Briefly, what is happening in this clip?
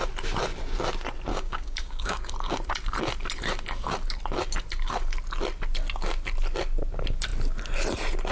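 Close-miked eating of raw shrimp and crunchy sides: continuous crunching, biting and chewing, full of small crackling clicks.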